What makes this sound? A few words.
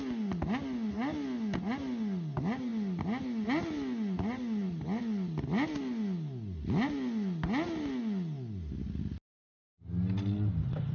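motorcycle engine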